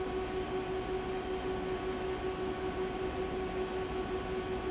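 Steady hum of a running machine or appliance: one unchanging drone with a few higher overtones over an even hiss.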